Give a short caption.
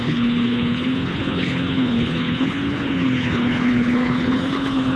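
Pro Stock pulling tractor's engine running flat out under load as it drags the weight-transfer sled, its pitch holding high with slight wavering.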